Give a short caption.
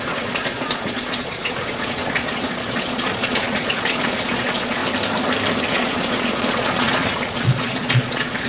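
Beef curry sizzling and bubbling in its thick spiced gravy in a wok while a wooden spatula stirs it: a steady sizzle with many small crackles. The meat is being fried down in its masala (kosha), stirred so it does not stick to the bottom.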